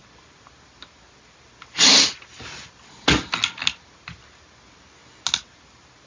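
A few scattered clicks and taps from things handled on a tabletop, with a short rustle about two seconds in, one louder sharp click about a second later followed by a few lighter ones, and a quick double click near the end.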